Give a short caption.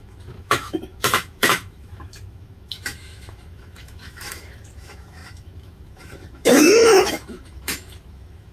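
Spoons and forks clinking now and then against ceramic plates and bowls during a meal, a dozen or so sharp separate clicks.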